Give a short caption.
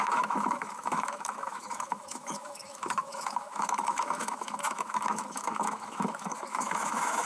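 Wind buffeting the microphone of a camera on a racing sailboat, with water spray and rushing water.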